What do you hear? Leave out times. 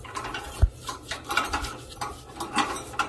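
Cockatiel moving about its wire cage: faint, irregular clicks and taps of beak and feet on the bars and perch.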